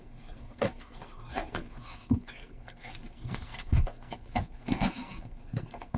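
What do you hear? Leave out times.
Cardboard trading-card boxes being handled and set down on a table: scattered knocks and taps, with short rustles in between.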